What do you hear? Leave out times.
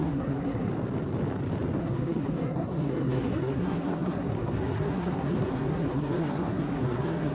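Kawasaki Ninja 400's parallel-twin engine running hard at speed, largely buried under wind rushing over the microphone; its pitch rises slowly a few times as it pulls.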